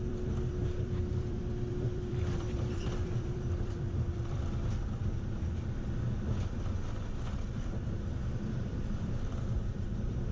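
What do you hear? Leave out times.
Interior running noise of a Scania K310UB bus under way: the 8.9-litre five-cylinder Scania DC9 diesel and ZF Ecomat six-speed automatic, with a steady low rumble of engine and road.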